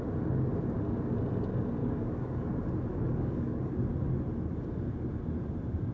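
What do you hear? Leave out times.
Steady low rumble of road and engine noise from inside a moving car.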